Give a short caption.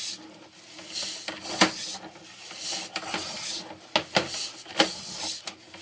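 Sewer inspection camera being pushed along its push rod through a lined sewer pipe: irregular rubbing and scraping.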